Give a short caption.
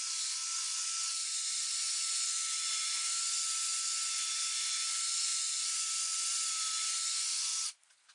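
Cordless drill-driver spinning a 3-inch foam polishing pad against a car headlight lens coated in abrasive polish.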